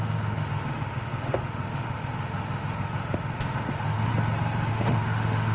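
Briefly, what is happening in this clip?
An SUV's engine running at idle.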